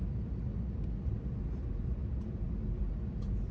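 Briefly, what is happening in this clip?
Airbus A320 cabin noise while taxiing: the steady low rumble of the engines at taxi power, heard from a window seat beside the wing.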